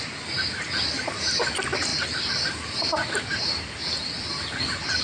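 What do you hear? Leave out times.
Roosters and hens clucking on and off as they forage.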